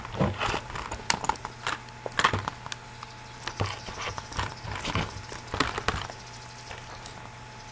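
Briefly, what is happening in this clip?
A plastic toy blister pack being pried open and handled: irregular crackles, snaps and crinkles of stiff plastic against its cardboard backing card.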